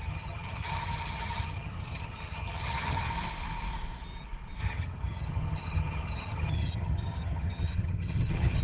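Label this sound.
variometer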